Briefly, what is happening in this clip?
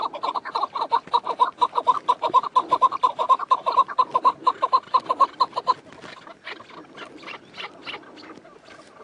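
Chukar partridge calling.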